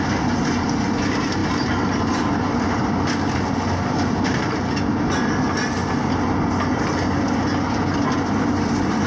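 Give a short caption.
Hitachi and JCB demolition excavators working together, their diesel engines and hydraulics running steadily under a continuous clatter and crunching of concrete and metal debris as the grapple, shears and bucket tear at the building.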